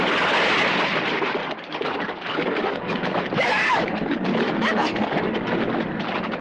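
A man diving headfirst into the sea with a loud splash, then churning, splashing water. About three and a half seconds in, a woman's short scream.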